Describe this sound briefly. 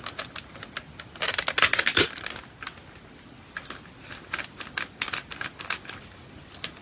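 Plastic clicks and rattles of a toy foam blaster being handled.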